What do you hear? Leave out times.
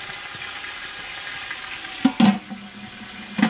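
Food sizzling as it fries in hot oil in an aluminium pot over a wood fire.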